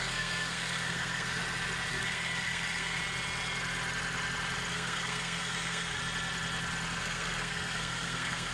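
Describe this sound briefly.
Nissan FJ20ET 2.0-litre turbocharged DOHC four-cylinder engine idling steadily.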